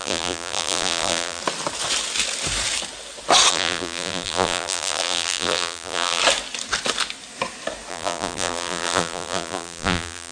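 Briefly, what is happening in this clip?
Foil wrappers of Panini Prizm Baseball trading-card packs crinkling and tearing as they are handled and opened by hand, in irregular bursts with short pauses between.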